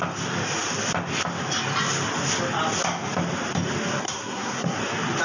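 Meat cleaver chopping on a wooden butcher's block: sharp knocks at irregular intervals over a steady background din.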